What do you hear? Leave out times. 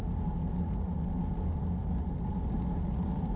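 Steady, loud rumble of wind buffeting and tyre-on-asphalt noise picked up by a camera on a moving bicycle.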